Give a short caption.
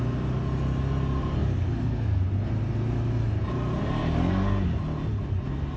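ATV engine running close by as the quad rides along a dirt track, its pitch rising and falling with the throttle, with a few brief rushes of noise.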